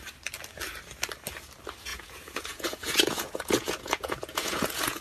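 A rolled diamond painting canvas with its clear plastic cover rustling and crinkling as it is handled and unrolled, in many small irregular crackles.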